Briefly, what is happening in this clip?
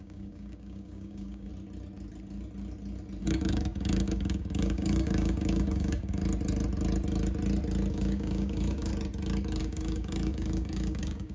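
Honda CBX400F's air-cooled inline-four running through open straight pipes.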